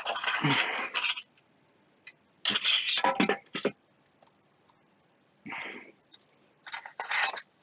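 White foam packing blocks scraping and squeaking against a laser engraver's metal frame and a cardboard box as they are pulled apart by hand, in several short bursts, the loudest about two and a half seconds in.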